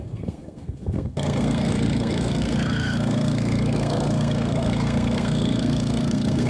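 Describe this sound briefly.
Small engines of a quad and pitbikes running and revving, in several cut-together clips.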